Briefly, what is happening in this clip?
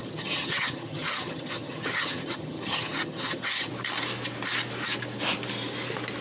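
Small plastic spoon stirring thick candy paste, powder just mixed with water, in a plastic tray.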